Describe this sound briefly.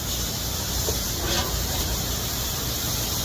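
Meat cutlets sizzling on a gas grill, a steady high hiss, with a few light clicks of metal tongs as the pieces are turned.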